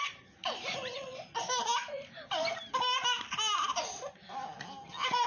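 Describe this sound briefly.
Toddler laughing hard in repeated belly-laugh bouts, about seven short bursts, each breaking off and starting again a moment later.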